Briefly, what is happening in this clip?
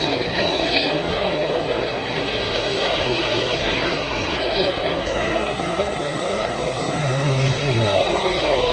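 A radio-controlled scale model tractor runs steadily while pulling a loaded tipper trailer through soil, with people talking in the background.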